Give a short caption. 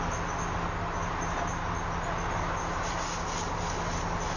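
Double-decker bus engine idling with a steady low hum, heard inside the upper deck.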